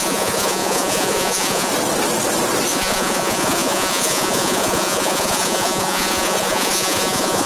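D53K CNC radial-axial ring rolling mill rolling a red-hot steel ring: steady, loud machine noise from the rolls working the turning ring, with faint hiss recurring every second or so.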